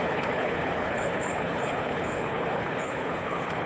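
Steady, even rumble of a train running out of sight, slowly fading, with a bird giving short, high chirps every half second or so.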